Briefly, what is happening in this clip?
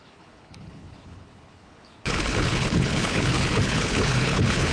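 Heavy rain drumming on a vehicle, heard from inside the cabin while it drives on a wet road.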